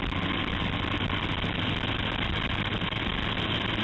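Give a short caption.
Small open-cockpit race car's engine running steadily at speed, heard from the onboard camera as a loud, unbroken drone.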